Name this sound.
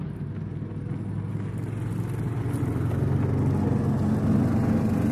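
utility vehicle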